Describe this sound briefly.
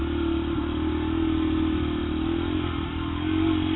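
Dirt bike engine, a Yamaha TT-R125 four-stroke single, running steadily with its pitch rising and falling as the throttle is worked.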